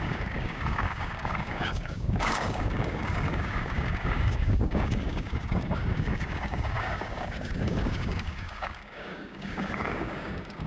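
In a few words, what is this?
wind noise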